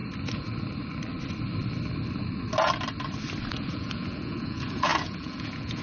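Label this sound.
camp stove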